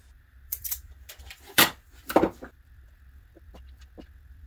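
Automatic wire stripper and fan wires being handled on a workbench: a string of sharp clicks, with two louder clacks a little under two seconds in and half a second later.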